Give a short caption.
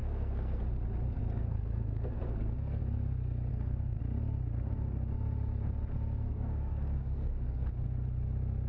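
BMW R1200GSA motorcycle's boxer-twin engine running at low speed on a dirt trail. Its pitch shifts now and then as the throttle changes.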